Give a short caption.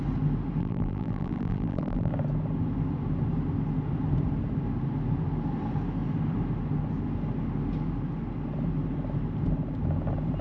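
A car being driven, with a steady low rumble of engine and road noise.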